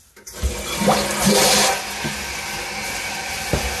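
Kohler Cimarron toilet tank refilling after its water supply is turned back on. About half a second in, the fill valve opens and water hisses and runs into the emptied tank, with a brief louder hiss early on and a few light knocks.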